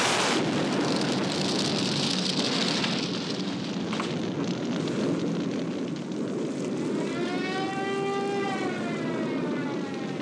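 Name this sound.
jet aircraft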